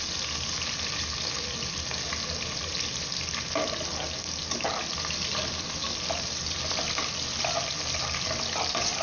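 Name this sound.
frying food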